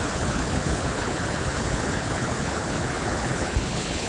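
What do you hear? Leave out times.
Rain-swollen mountain stream and waterfall rushing, a steady dense noise of water.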